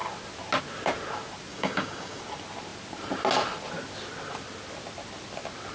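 Sharp clicks of thin sheet metal as the small folded tabs holding a metal box lid are pried and bent up by hand: about seven scattered clicks, the loudest a short cluster about three seconds in.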